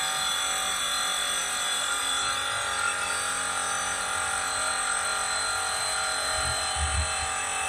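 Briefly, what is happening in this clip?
Hamaan HMTI-2000 cordless portable tyre inflator running while it pumps up a car tyre: a steady small-compressor whine with several high tones.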